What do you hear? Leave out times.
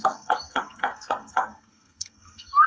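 Indian ringneck parakeets calling.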